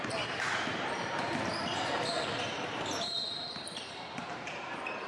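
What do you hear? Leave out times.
Live court sound of a basketball game in a large, echoing gym: a ball bouncing on the hardwood floor amid players' and spectators' voices, with short high squeaks throughout.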